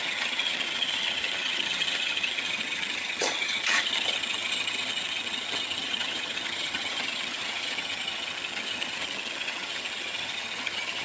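Diesel engine running sound from an HO scale model diesel locomotive's sound system, thin and tinny through a tiny speaker, with no deep bass. Two sharp clicks about three and a half seconds in.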